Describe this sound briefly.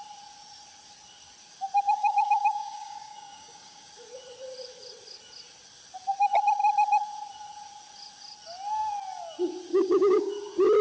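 Owl calling: three short runs of rapid hoots, a falling note.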